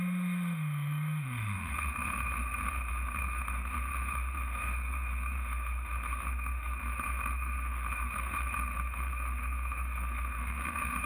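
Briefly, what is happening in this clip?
Radical sports-racer's engine idling and pulling at low speed, a steady drone heard onboard from the cockpit.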